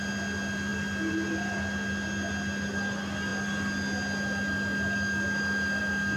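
Steady background hum with a thin, high, steady whine above it; nothing else stands out.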